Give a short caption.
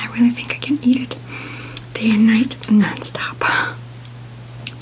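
Close-miked chewing and wet mouth clicks of a person eating herring-under-a-fur-coat salad (herring, beet, potato and mayonnaise), with several short hummed "mm" sounds between bites. A steady low hum runs underneath.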